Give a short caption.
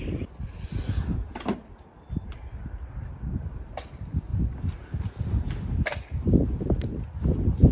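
Wind buffeting the microphone in irregular low gusts, with scattered sharp clicks and knocks of plastic deck pedestals being handled and set down on stone paving.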